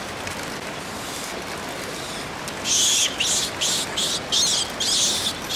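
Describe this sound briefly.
Steady rushing of flowing water from the hot-spring pool.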